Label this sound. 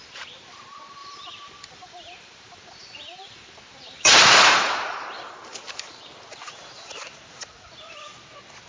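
gunshot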